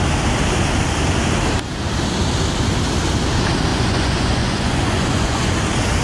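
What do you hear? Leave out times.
Niagara Falls: the steady, dense rush of a huge volume of falling water, loud and even across every pitch.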